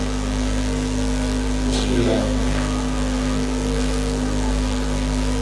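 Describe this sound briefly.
Steady electrical mains hum from the microphone and sound-system chain.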